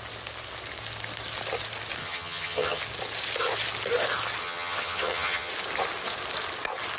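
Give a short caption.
Sliced onions sizzling in hot oil in a steel wok.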